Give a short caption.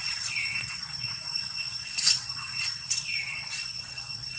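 Steady high-pitched insect drone of several pitches.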